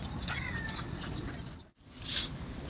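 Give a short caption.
Light clicks and rustles of woven rattan cane being handled and pressed along the bed frame, over a steady low background, with a few short bird chirps.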